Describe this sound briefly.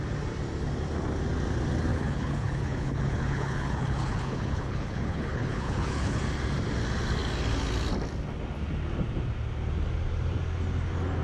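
Motorbike engine running at riding speed, with wind and road noise, its note shifting up and down a few times.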